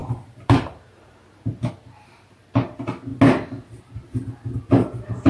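Small clock parts being handled and fitted onto a wall-clock face on a tabletop: a series of sharp clicks and taps, the loudest about three and a half seconds in.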